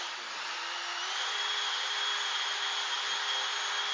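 Small handheld power polisher running steadily with a high whine as it polishes a sanded wheel rim. Its pitch steps up slightly about a second in.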